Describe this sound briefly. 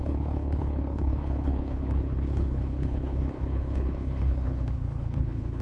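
Quad bike (ATV) engine running at a steady pace while riding, with frequent light knocks and rattles.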